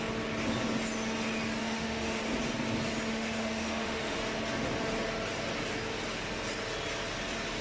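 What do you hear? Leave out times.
Hydraulic waste-paper baling line running: a steady machine drone with a constant motor hum and no distinct strokes or impacts.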